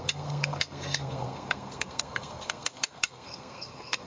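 Wooden chopsticks clicking and tapping irregularly against a small ceramic dish while stirring wasabi into soy sauce.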